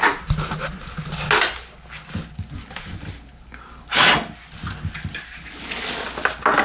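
Plastic and metal parts of a George Foreman grill pedestal stand being handled and fitted together: a few sharp clicks and knocks, loudest about one and a half seconds in and again near the end, with a short hiss about four seconds in.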